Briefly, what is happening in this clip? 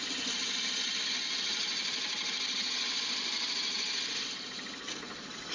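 Parting tool cutting into a wood blank spinning on a lathe, a continuous scraping hiss of the cut.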